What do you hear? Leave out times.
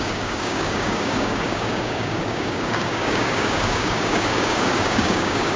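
Boat under way: a steady rush of water and wind noise.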